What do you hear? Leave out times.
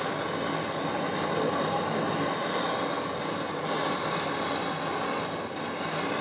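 LPG brazing torch flame burning with a loud, steady rushing hiss while it heats a metal workpiece.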